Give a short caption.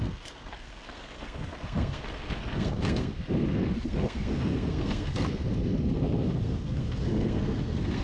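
Wind rushing over the microphone and tyre noise on a dry dirt trail as a Yeti SB5 mountain bike rolls along at speed, with short clicks and rattles from the bike over bumps.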